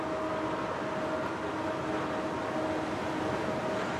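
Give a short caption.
CP coal train's hopper cars rolling steadily past on the rails, a constant roar with a steady, faintly wavering high tone above it.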